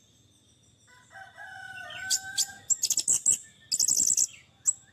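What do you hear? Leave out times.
Orange-headed thrush (anis merah) singing.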